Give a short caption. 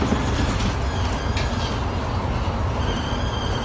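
Cabin sound of a MAN Lion's City city bus on the move: a steady low engine rumble.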